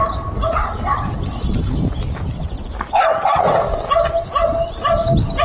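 A dog whining and yipping over and over in short high calls, with a louder flurry of them about three seconds in.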